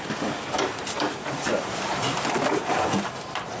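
Car deck lid being unlatched and lifted open by hand: a series of light clicks and knocks from the latch and metal lid, with soft handling noise.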